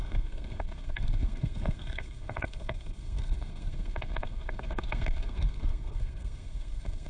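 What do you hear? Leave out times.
Wind rumbling on the microphone while cycling, a steady low buffeting.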